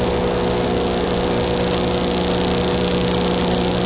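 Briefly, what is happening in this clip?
Steady electrical hum with several even tones, under a constant hiss, and nothing else: the background noise of a silent home-movie transfer.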